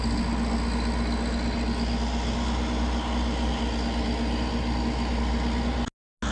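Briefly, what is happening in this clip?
Case Series 2 backhoe loader's diesel engine running steadily close by.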